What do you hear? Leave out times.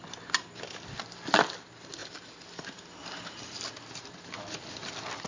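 A small cardboard box being opened and handled, with its plastic packaging rustling: scattered taps and clicks over soft rustling.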